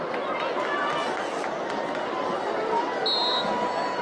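Stadium crowd murmur: many spectators in the stands chattering at a moderate, steady level, with a brief high-pitched tone a little after three seconds in.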